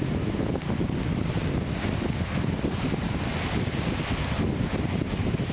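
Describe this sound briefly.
Wind buffeting the microphone: a loud, steady, gusting rumble with no other distinct event standing out.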